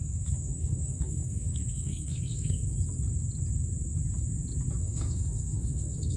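Outdoor marsh ambience: a steady low wind rumble on the microphone, a steady high insect drone, and scattered faint bird chirps.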